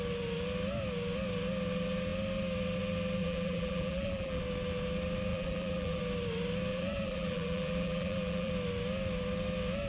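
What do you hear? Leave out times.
FPV quadcopter's four Emax ECO 2207 1900kv brushless motors spinning HQ V1S props, a steady whine whose pitch wavers a little with small throttle changes as the drone cruises slowly.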